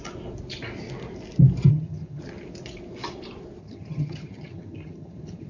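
Close-up chewing of a hamburger: soft wet mouth clicks and squishes throughout, with two low thumps close together about one and a half seconds in.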